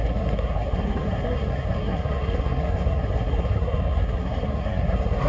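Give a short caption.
A personal watercraft (jet ski) engine starting and running out of the water on its trailer.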